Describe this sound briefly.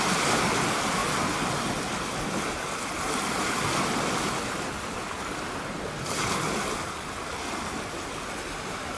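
Small waves of a calm sea lapping and washing against shoreline boulders.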